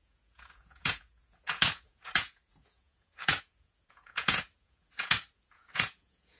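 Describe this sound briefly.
Translucent plastic tetromino pieces dropped one after another into a wooden-framed clear acrylic Tetris puzzle, each landing on the stack with a sharp plastic clack.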